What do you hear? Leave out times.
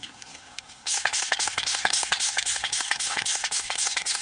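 Hand trigger spray bottle pumped rapidly, spraying degreaser onto a rangehood's panels.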